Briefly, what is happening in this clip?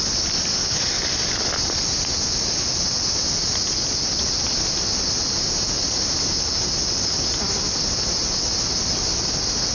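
Steady high-pitched insect chorus that carries on without a break.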